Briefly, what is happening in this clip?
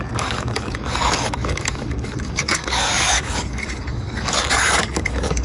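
Cardboard and plastic packaging scraping and rustling as new wiper blades are pulled out of their box, with scattered sharp clicks and crackles.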